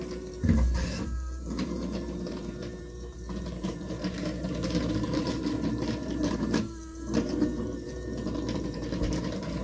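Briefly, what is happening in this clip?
Daiso robot vacuum running: a steady mechanical whir of its small motors.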